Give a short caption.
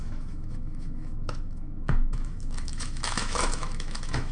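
Upper Deck hockey card pack wrappers being torn open and crinkled by hand, in several loud bursts of tearing and rustling, with small clicks of cards being handled between them.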